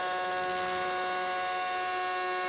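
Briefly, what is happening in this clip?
Loud sustained drone of several steady held tones sounding together over a bright hiss.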